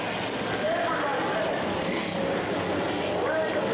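Overlapping spectator voices and short calls from the grandstand over a steady haze of race car engine noise.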